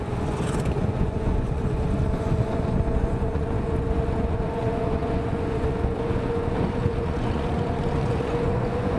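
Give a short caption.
Onboard sound of a diesel motorcycle riding at steady road speed: the engine running under heavy wind rush, with a steady whine.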